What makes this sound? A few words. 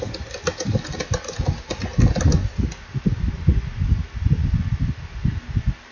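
computer keyboard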